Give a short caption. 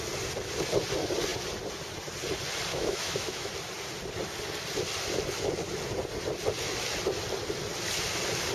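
Wind buffeting the microphone in gusts, over the wash of choppy sea waves.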